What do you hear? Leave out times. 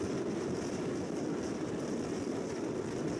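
Steady rush of wind and tyre roar from a car driving at motorway speed, heard from inside the moving car.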